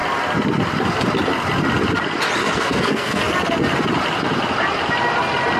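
Steady vehicle engine and traffic noise, with irregular low rumbling throughout.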